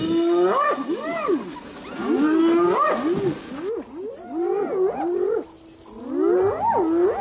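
Spotted hyenas calling: several overlapping whooping cries that swoop up and down in pitch, coming in four runs of about a second and a half each, with short gaps between.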